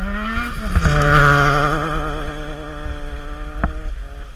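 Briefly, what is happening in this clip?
A car driving past with its engine running.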